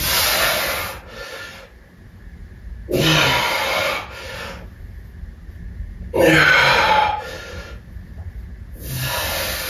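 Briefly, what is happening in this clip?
A man breathing hard through the mouth while working through a dead bug core exercise.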